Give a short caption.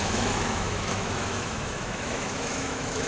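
A road vehicle passing by.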